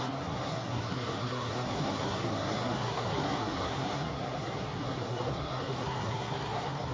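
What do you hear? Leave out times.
Many demolition derby cars' engines running at once, a loud, steady, dense din with a low rumble underneath.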